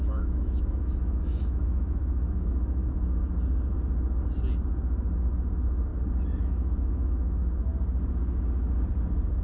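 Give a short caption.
Steady low engine and tyre rumble inside a moving vehicle's cabin while driving at city speed, with occasional faint clicks.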